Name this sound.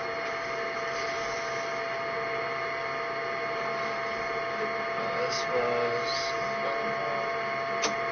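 motor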